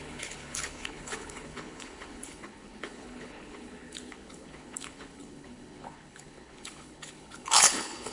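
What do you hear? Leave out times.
Close-up chewing and crunching as a man eats fried instant noodles and crispy seroja crackers, with a handful of louder sharp cracks.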